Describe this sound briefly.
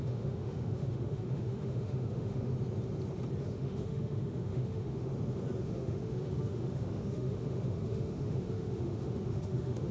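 Cabin noise of an Airbus A340-300 on final approach: the steady rumble of its four CFM56 engines and the airflow, with a steady hum.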